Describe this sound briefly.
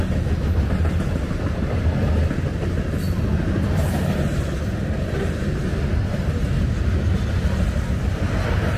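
Freight cars of a Norfolk Southern train rolling past close by: a steady, loud rumble of steel wheels on the rails.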